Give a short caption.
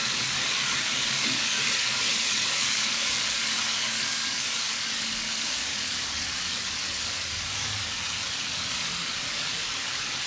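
Kato N-gauge 0 Series Shinkansen model train running around the layout: a steady rolling hiss of its wheels on the track.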